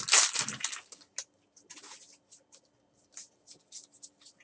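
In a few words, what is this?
card pack wrapper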